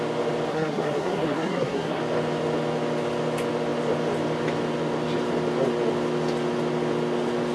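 Microwave oven running with a steady electrical hum while a handheld vacuum cleaner smoulders and smokes inside it, with a few faint crackles.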